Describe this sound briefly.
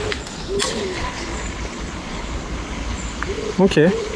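A bird cooing faintly in a few low notes.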